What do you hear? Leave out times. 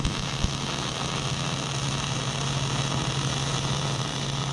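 MIG welder welding a steel foot plate onto an upright steel bar: several short, loud bursts of arc crackle.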